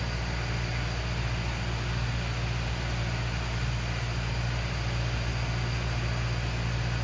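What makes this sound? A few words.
machine hum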